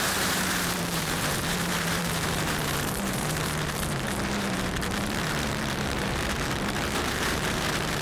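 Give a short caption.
Racing sidecar outfit's engine at full throttle, heard close up and loud, its pitch climbing and dropping several times as the revs go up and down, over a steady rush of wind and road noise.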